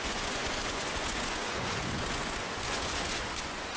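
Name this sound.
gunfire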